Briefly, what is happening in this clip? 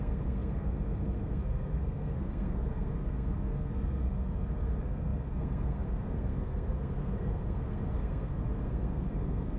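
Steady cabin noise of a jet airliner in flight, heard from a window seat: an even, low rush of engines and airflow with a faint steady hum.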